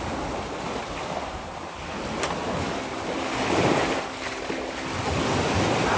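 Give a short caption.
Small sea waves washing up onto a sandy beach and drawing back, swelling and fading several times.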